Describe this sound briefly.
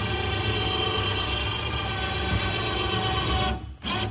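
Electric winch pulling a log up into a trailer, running with a steady whine under load.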